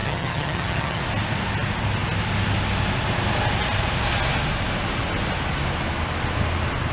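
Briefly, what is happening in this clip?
A steady rushing noise with a low rumble underneath.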